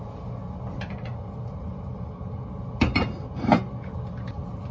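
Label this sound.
spatula and pot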